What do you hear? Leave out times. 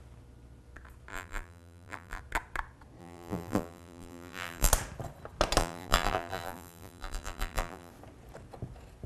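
Small metal suspension hardware being handled, with light clinks, taps and clicks.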